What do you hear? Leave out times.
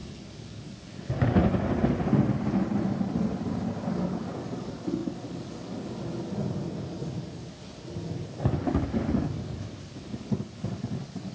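Thunderstorm: rain falling steadily while thunder cracks and rumbles again and again.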